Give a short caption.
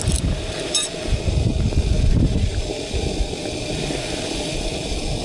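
Wind gusting against the tent and microphone in low, rumbling surges that come and go.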